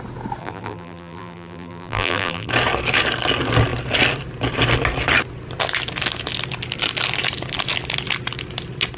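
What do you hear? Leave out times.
Plastic food packaging crinkling and tearing in several bursts of handling, as a yogurt cup with a separate chocolate-ball topping compartment is opened and the topping is tipped into the yogurt. A steady low hum runs underneath.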